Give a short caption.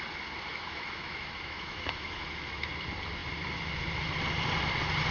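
Whitewater rushing around a kayak running a rapid.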